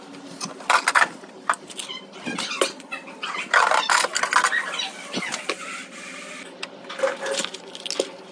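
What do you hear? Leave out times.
Clattering and clicking of small objects being handled in a clear-plastic parts-drawer cabinet.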